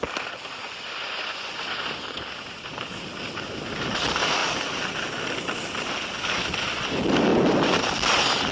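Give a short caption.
Wind rushing over the microphone of a skier on the move, mixed with skis scraping over groomed snow.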